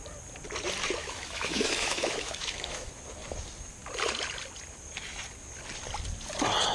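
A hooked bass splashing and thrashing at the water's surface as it is reeled in to the bank, in a few short bursts a couple of seconds apart.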